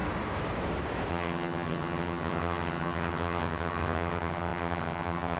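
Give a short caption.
Freight train of autorack cars rolling steadily across a railroad overpass: continuous noise of wheels on rail.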